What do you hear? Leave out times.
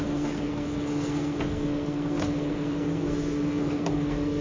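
Steady machine hum holding one constant low tone, with a few light taps as cardboard pizza box lids are handled.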